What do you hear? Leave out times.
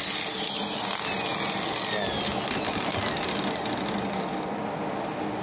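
A motor engine revving up.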